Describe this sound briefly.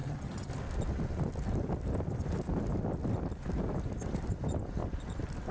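Heavy wind buffeting the microphone on a moving motorcycle, with the bike's engine and tyres rumbling underneath.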